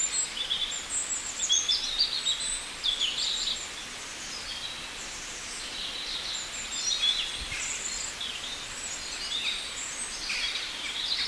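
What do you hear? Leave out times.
Birds chirping and twittering, many short high calls overlapping throughout, over a faint steady hiss.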